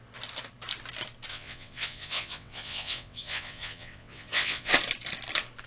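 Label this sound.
card pack wrapper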